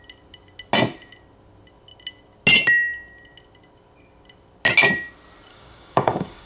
Sound effects > Objects / House appliances
Glasses clink
Glasses with ice water, clinking, set down.
clink, glass, glasses, cheers, toast